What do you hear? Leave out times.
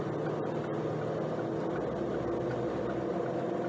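Steady engine hum and tyre noise heard from inside a car's cabin while cruising at a constant speed, with a few faint clicks early on.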